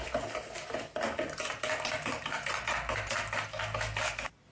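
A wire balloon whisk beating liquid egg, sugar and oil batter by hand in a plastic bowl: a fast, even clicking and sloshing at about five strokes a second. It stops abruptly near the end.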